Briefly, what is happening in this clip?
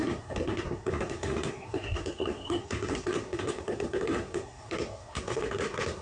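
Low road rumble inside a moving car's cabin.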